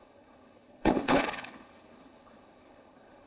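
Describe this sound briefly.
Large-diameter 2.25-inch firework cake going off.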